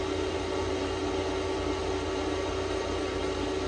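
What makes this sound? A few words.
machine hum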